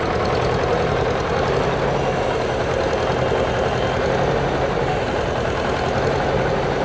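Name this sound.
tractor engine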